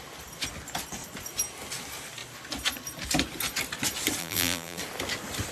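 Great Pyrenees adult and puppy paws and claws tapping and scrabbling on wooden deck boards as they play: irregular clicks with a few heavier thumps, busiest in the middle and loudest near the end.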